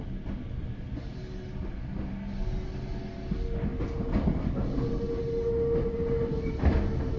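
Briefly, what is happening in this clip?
Tokyo Metro 08 series electric train running, heard from inside the car: a steady rumble of wheels on rail with a steady whine from its Mitsubishi IGBT inverter-driven traction motors.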